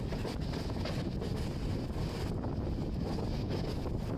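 Steady running noise of a moving passenger train heard from on board, with wind blowing across the microphone.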